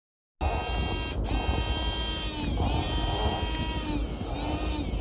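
Electric motor and gear drive of a radio-controlled scale crawler whining steadily, starting just under half a second in, its pitch dipping briefly a few times as the truck crawls over ramps.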